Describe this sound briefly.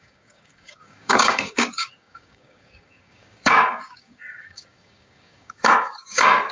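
Knife cutting taro root (arvi).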